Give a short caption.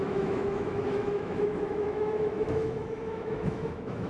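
Metro train of the 81-717.5 type running through a tunnel, heard from inside the passenger car as a steady loud rumble.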